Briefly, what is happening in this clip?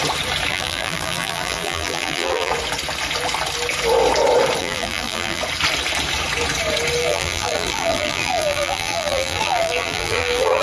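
Steady splashing of a stream of water pouring into a koi pond from its spout.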